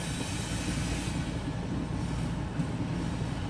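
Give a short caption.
Double-stack container cars of a CSX intermodal freight train rolling past: a steady heavy rumble of wheels on rail.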